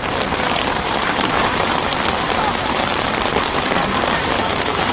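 Steady rain falling on an umbrella held right over the microphone: an even hiss dotted with many small, sharp taps of drops hitting the canopy.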